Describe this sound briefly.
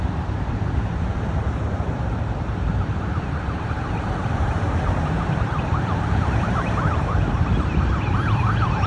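Police sirens sounding from passing patrol cars over a steady rumble of engines and traffic.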